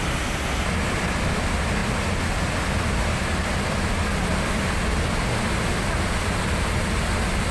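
Tall waterfall plunging into a rocky pool: a steady, even rush of falling water.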